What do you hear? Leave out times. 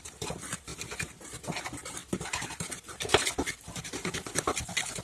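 Metal spoon stirring a thick batter of almond powder, flour, sugar and egg whites in a ceramic bowl: many quick, irregular wet scrapes with light taps of the spoon against the bowl.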